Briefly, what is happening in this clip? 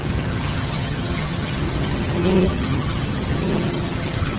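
A paper wasp's wings buzzing faintly in flight.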